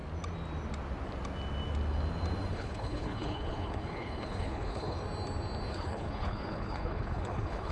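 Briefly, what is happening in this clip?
Soundtrack of a promotional video's dark opening played over a hall's PA.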